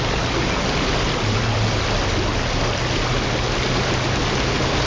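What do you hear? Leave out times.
Steady rushing of high, swift river water, an even hiss that holds unchanged throughout.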